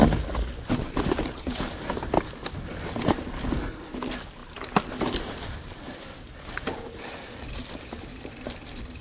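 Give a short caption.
Giant Trance 29 full-suspension mountain bike ridden over rocky, leaf-covered singletrack: tyres rolling through dry leaves with frequent knocks and rattles from the bike hitting rocks and roots.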